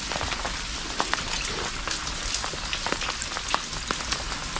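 Rain falling steadily, an even hiss with many scattered drops ticking sharply.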